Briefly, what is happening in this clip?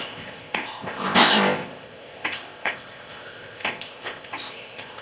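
A person eating rice by hand close to the microphone: a series of short clicks and smacks from chewing and from fingers working the food on the plate.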